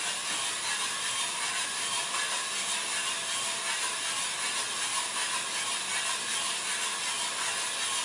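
Small drum coffee roaster running mid-roast: a steady, even rush of the turning drum and its fan, with the rattle of beans tumbling inside the drum.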